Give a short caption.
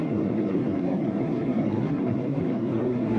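Steady cabin noise of a Boeing 777-200 in flight: a deep, even rush of engines and airflow. Its loudness steps up or down slightly a few times.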